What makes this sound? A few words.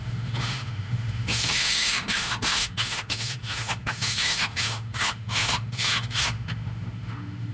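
trowel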